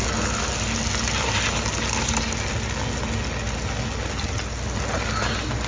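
Steady low hum under a faint, even hiss from a pan of masala cooking on the hob, as thick cashew-onion paste is added.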